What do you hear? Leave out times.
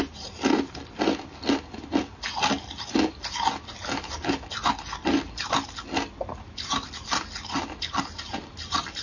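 Thin balloon ice being bitten and chewed.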